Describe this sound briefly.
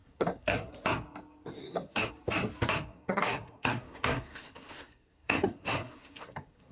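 Irregular series of sharp wooden knocks from a chisel being struck into a wooden board to cut out a circle, mixed with the clack of hollow clay bricks being set in place.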